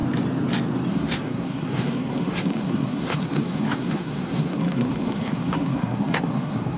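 Soft footsteps and rustling in lawn grass, heard as scattered irregular ticks, over a steady low hum in the background.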